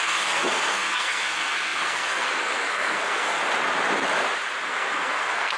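Mercedes-AMG GT moving off slowly, its V8 low under a steady hiss, with a brief click near the end.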